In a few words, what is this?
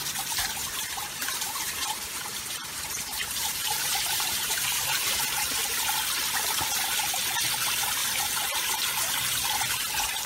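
stream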